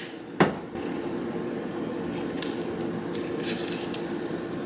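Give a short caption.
Guacamole prep at a kitchen counter: a metal spoon scooping avocado flesh from the skin and dropping it into a ceramic bowl, making scattered light clicks and taps.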